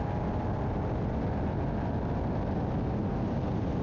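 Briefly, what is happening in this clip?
Dodge Charger SRT Hellcat's supercharged V8, heard from a camera mounted on the car with heavy wind and road noise: it cruises steadily.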